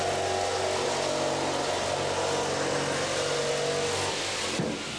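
Power drill running at a steady speed while drilling into a wall. The motor stops about four seconds in.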